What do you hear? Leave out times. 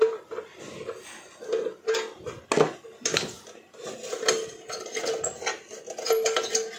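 Irregular metallic clicks, taps and short scrapes from handling the inside of a rice cooker's base: fingers pushing on the thermostat switch contacts and wiring against the metal housing.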